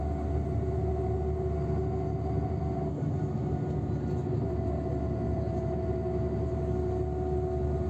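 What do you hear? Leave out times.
NefAZ 5299 city bus driving at highway speed, heard from inside the passenger cabin.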